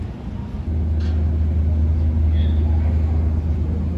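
Police vehicles driving slowly past close by: a steady low engine drone that starts about a second in.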